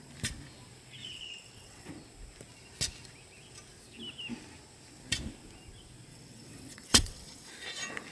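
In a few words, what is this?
tool strikes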